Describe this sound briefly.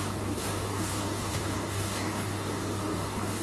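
Scattered clanks and knocks of a metal baking tray and kitchen utensils on the counter while pizza dough is pressed out on the tray, over a steady low hum.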